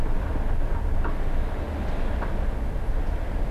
Taranto, Italy - Xmas Storm
Storm during St. Stephan's day. Recorded from inside my flat. Church bells playing really far.
Roland R26
XY+OMNI+Contact Mic (on the window)
26 December 2013, 17:30